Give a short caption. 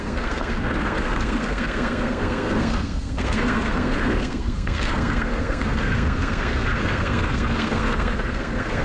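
Wind rushing over the microphone and bicycle tires rolling over packed dirt and leaves on a fast mountain bike trail descent, a steady rumbling noise with a few brief lulls.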